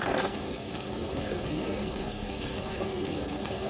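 Beef intestine sizzling steadily on a hot griddle pan, with metal tongs turning the pieces and clicking against the pan a few times.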